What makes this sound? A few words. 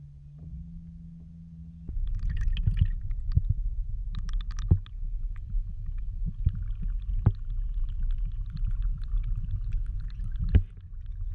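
water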